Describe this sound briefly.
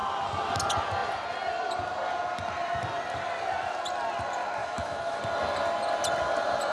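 Basketball dribbled on a hardwood court, with repeated sharp bounces over the steady hum of a large arena crowd.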